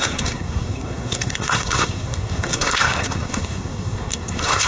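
Scattered irregular clicks and crackles of a wet cast net, holding prawns and small fish, being handled on mud.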